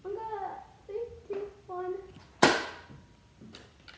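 A child's voice making short wordless sounds, then a single sharp crack of a spring-powered Nerf blaster firing a dart about two and a half seconds in, followed by a couple of faint clicks.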